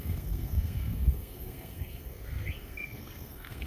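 Outdoor ambience: an irregular low rumble on the microphone, strongest in the first second or so, with a few faint high bird chirps near the end.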